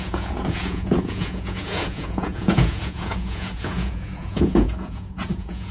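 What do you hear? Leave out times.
Handling noise as a cotton T-shirt is pulled and stretched over a cardboard box: cloth rustling and scattered knocks of the box on the table.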